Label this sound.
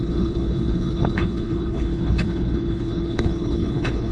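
room tone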